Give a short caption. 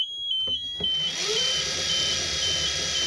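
Aixam Mega Truck electric utility vehicle reversing: a two-tone reverse warning beeper alternates steadily.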